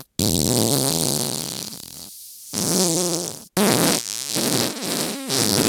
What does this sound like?
Zoom H1n fart